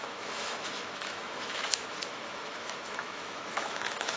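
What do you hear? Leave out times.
Pages of a glossy paperback magazine being opened and flipped by hand.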